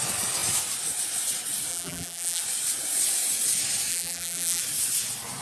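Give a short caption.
Gas torch flame hissing steadily as it singes the hair off a beef head.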